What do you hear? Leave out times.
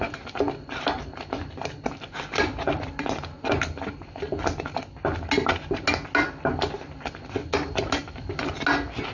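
Silicone spatula stirring a thickening cornstarch paste around a stainless steel saucepan on the heat. The spatula scrapes and knocks against the pot's sides and bottom in an irregular run.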